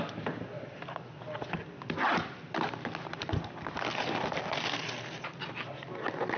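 A sealed trading-card box being cut and torn open by hand: cardboard and plastic wrapping crackling and tearing amid sharp clicks, with the loudest rip a little over one and a half seconds in.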